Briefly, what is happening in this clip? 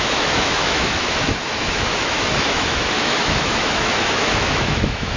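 Wind-driven lake waves breaking continuously in a storm, with gusty wind buffeting the microphone.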